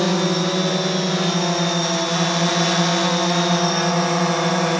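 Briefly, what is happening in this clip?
DJI Phantom 4 quadcopter's propellers buzzing in flight, a hum of several steady pitches.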